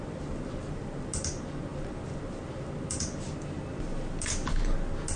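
Computer mouse clicks, single ones about a second and a half apart and then a quick cluster of several near the end, over a faint low hum.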